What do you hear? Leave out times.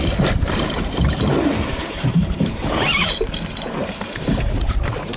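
Spinning reel being cranked as a hooked fish is reeled in, under a heavy, uneven rumble of wind on the microphone.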